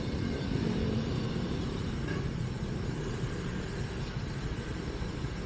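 KYMCO Xciting 400 scooter under way: a steady low rumble of engine and wind noise on the microphone.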